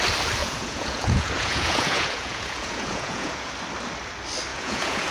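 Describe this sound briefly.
Small sea waves washing in and out over a stony, pebbly shore.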